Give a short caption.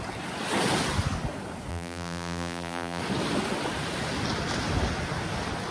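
Small sea waves washing up over a sandy beach and drawing back, with wind buffeting the microphone.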